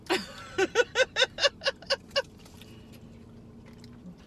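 A person laughing out loud: a high first whoop, then a quick cackling run of about eight short ha's, about four a second, that stops about two and a half seconds in.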